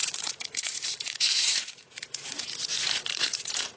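Foil wrapper of a Japanese Yu-Gi-Oh booster pack crinkling and tearing as it is worked and pulled open by hand, loudest about one and a half seconds in.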